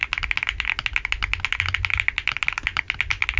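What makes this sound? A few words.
mechanical keyboard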